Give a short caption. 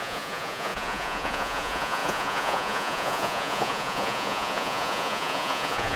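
Battered chicken deep-frying in hot oil in an electric deep fryer: a steady sizzle with sharp crackles.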